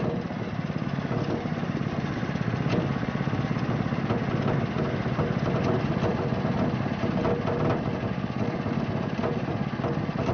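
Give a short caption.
Pasquali SB30 two-wheel tractor's engine running steadily while the tractor is driven with a trailer in tow.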